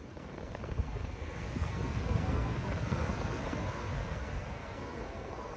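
Big ocean waves breaking: a rush of surf that builds over the first two seconds or so and then slowly dies away, with wind buffeting the microphone.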